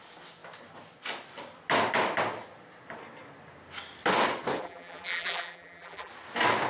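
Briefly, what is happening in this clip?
Repeated sharp knocks, cracks and scraping bursts, about seven of them with pauses between, as the mold for an RC jet's vertical stabilizer is pried and worked apart by hand and tool to release the part.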